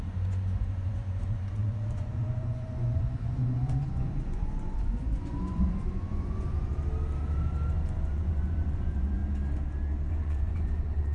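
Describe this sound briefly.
MAN Lion's City Hybrid bus pulling away.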